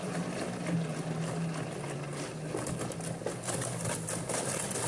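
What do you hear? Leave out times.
LG front-loading washing machine tumbling wet towels with its door open: motor hum, with water and cloth sloshing and slapping in the drum.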